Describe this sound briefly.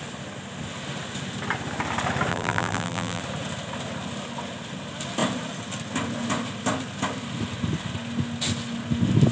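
Construction machinery running at a building site: a steady engine rumble.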